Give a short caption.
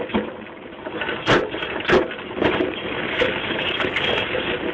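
Moped being ridden over rough ground, heard from low by the rear wheel: a steady rush of road and wind noise with rattling and clattering from the frame, chain and rear suspension.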